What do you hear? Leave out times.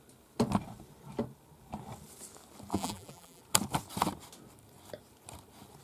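Handling noises from working an animal hide by hand.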